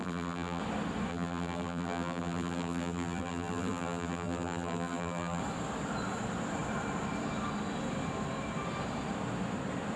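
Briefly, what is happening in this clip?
381 series electric train moving slowly past along a station platform: a steady, loud rumble of motors and wheels on the rails.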